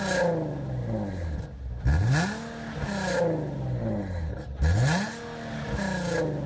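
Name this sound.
car exhaust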